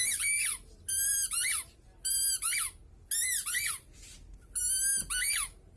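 A puppy whining: about six high, thin whines, roughly one a second, each sliding up and down in pitch.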